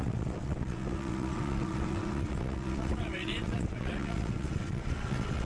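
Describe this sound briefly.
Small motorboat's engine running steadily under way across choppy water, with wind rushing over the microphone. A steady hum rises and falls in strength over the continuous rumble.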